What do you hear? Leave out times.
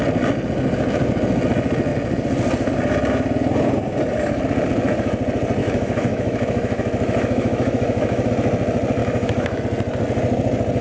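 Motorcycle being ridden at speed: the engine runs under heavy wind and road noise.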